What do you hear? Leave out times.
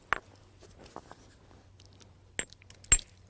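Hard-hammer flintknapping: a stone cobble hammer striking the edge of a flint nodule, about eight sharp stony cracks at irregular intervals as flakes are knocked off.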